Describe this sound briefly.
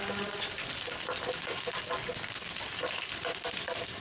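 Chopped onion and green capsicum pieces sizzling and crackling in hot oil in a pan, stirred with a wooden spatula that knocks and scrapes against the pan.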